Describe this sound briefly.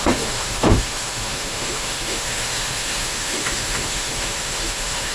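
Onion, garlic and hot pepper sizzling in hot oil in a stainless steel pan.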